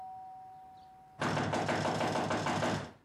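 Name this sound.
doorbell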